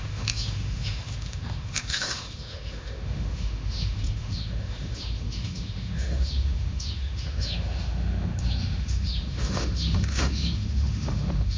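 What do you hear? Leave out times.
Close mouth sounds of a person chewing and eating rice noodles and blood cockles in spicy papaya salad, with many short wet clicks and smacks scattered throughout, over a steady low hum.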